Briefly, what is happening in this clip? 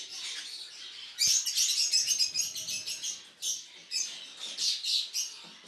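Small caged parrots chattering and squawking in repeated high-pitched bursts.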